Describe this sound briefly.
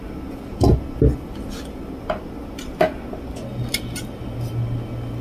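Electrician's scissors snipping RG6 quad-shield coax cable: a handful of sharp snips and clicks.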